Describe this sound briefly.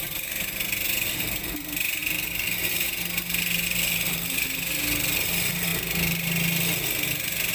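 Electric walk-behind concrete groove-cutting saw running steadily, its blade grinding into the concrete slab as it is lowered to cutting depth. The grinding is a steady hiss over the motor's low hum.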